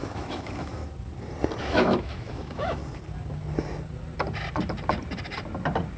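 Needle-nose pliers clicking and scraping against a plastic blade fuse, a 30-amp fuel pump fuse being twisted back and forth to work it loose from an automotive fuse box: a string of small, irregular clicks.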